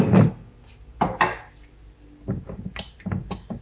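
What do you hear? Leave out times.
Kitchen handling noises of a glass bottle, pan and wooden spoon.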